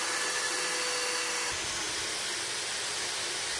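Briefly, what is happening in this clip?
Die grinder running steadily with a rotary burr grinding the cracked edge of a cast-iron bearing housing, prepping the break for welding. It makes an even hiss with a faint steady whine.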